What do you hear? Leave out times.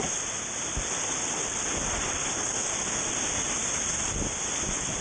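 Whitewater rapids rushing around a kayak, heard close up from on the boat as a steady loud rush of water.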